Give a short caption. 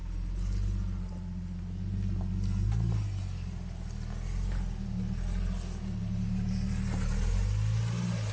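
A 4x4's engine working at low speed as the vehicle crawls up a step on a rough off-road track, the revs rising and falling.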